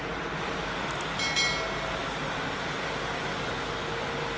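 Hino 500 street sweeper truck working at kerbside, its engine and sweeping gear running in a steady loud rush with a faint hum under it. A brief high squeal sounds about one and a half seconds in.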